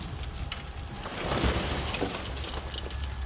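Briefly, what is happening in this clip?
Dump truck tipping a load of sandy dirt, over the low running of its engine as the bed rises.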